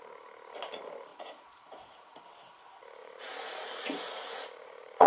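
Wooden birdhouse parts handled on a workbench, with a few light knocks and rubs, then a steady hiss lasting about a second. One sharp wooden knock comes near the end and is the loudest sound.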